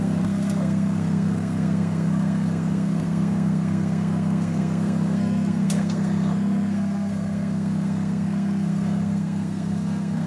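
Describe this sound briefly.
A vehicle engine droning steadily at an even pitch, with voices over it.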